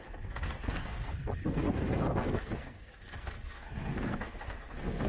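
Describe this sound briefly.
Wind buffeting a helmet-mounted action camera's microphone over the rumble and rattle of a mountain bike's tyres on a dirt and rock downhill trail, rising and falling with speed.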